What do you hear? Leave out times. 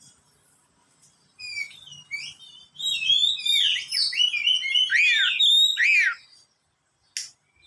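Oriental magpie-robin (kacer) singing.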